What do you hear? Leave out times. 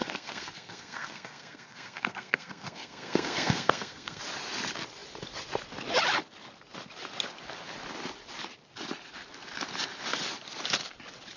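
Zippers on a nylon backpack being pulled open in several long swishes, with rustling fabric and scattered clicks and knocks as the pack is handled and opened.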